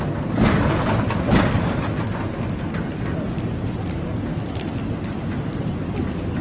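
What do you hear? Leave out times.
The Big Chute marine railway's steel boat carriage rolling along its rails: a steady mechanical rumble and hiss.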